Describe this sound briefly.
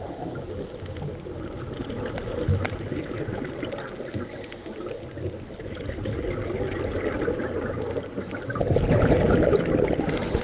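Underwater ambience heard through a diving camera: a steady low rush of water, broken by louder bursts of scuba regulator exhaust bubbles.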